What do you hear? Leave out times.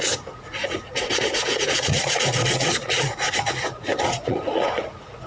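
Leather oil being rubbed by hand into a brown leather shoe: fast scrubbing strokes come in several spells, separated by short pauses.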